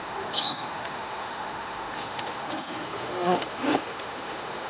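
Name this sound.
chirps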